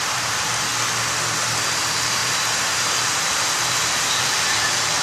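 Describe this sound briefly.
HO-scale model train running past: the locomotives' electric motors and gears whir with a steady low hum, and the metal wheels roll along the track.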